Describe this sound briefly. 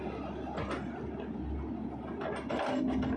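XCMG XE75DA excavator running steadily as it digs a ditch in wet soil, with a few knocks and clanks from the bucket and arm.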